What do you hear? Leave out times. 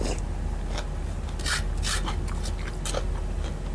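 A person chewing rice and curry eaten by hand, close to a clip-on microphone, with scattered sharp clicking mouth sounds over a steady low hum.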